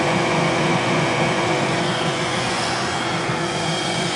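Voxelab Aries 3D printer running a print: steady whir of its cooling fans with a thin high whine over it, and a low motor buzz that shifts unevenly in short steps as the steppers drive the print head.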